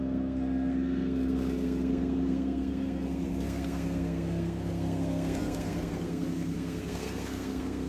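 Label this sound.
motorboat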